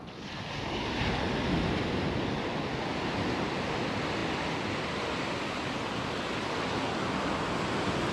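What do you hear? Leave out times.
Ocean waves breaking and surf rushing through the shallows, with wind on the microphone.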